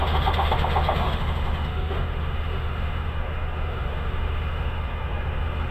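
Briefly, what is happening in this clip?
Railway track-maintenance machine's engine running steadily with a low hum.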